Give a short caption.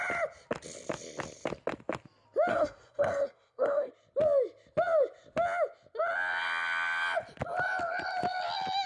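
A child's voice making pretend fight noises.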